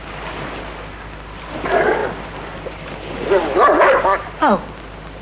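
A dog yelping and whining, with a short cry about one and a half seconds in and a louder run of yelps around three and a half seconds in.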